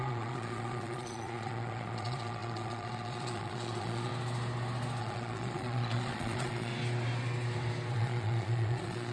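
Electric garage door opener running steadily with a strong low hum, driving the door along its track on its newly replaced springs; it starts and stops abruptly, one full travel of about eleven seconds.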